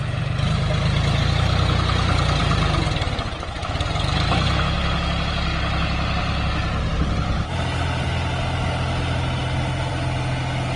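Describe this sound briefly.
John Deere 5039 tractor's diesel engine running steadily while driving a rotary tiller through grassy ground.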